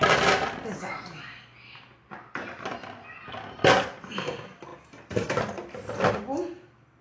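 Raw chicken pieces tipped from a plastic bowl into an aluminium pot, landing as a few short wet slides and thuds; the sharpest comes about three and a half seconds in.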